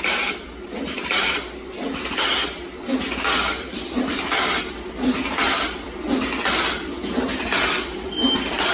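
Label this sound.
bag making machine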